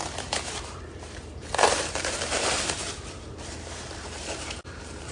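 Plastic cling wrap being peeled off a pizza dough tray, crinkling and rustling in uneven bursts, the loudest burst a little after one and a half seconds in.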